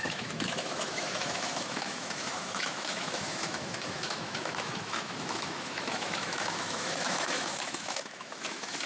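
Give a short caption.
Wheels rolling over a concrete skatepark floor, with irregular sharp clacks of skateboards hitting the ground.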